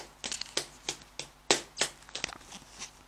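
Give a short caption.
Fluffy white slime being squeezed and poked by fingers close to the microphone.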